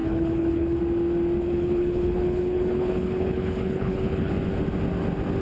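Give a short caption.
Holden NZV8 race car's V8 engine at racing speed, heard from inside the cabin: short revs and gear changes early on.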